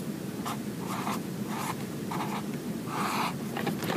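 Dry-erase marker writing on a small whiteboard: about half a dozen faint, short strokes, the one a little after three seconds the longest.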